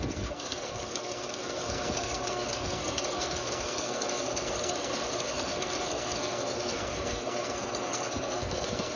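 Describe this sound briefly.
A Lincoln Idealarc 250 transformer welder under heavy load hums steadily, drawing about 40 amps from the 240-volt circuit, with a crackling hiss over the hum.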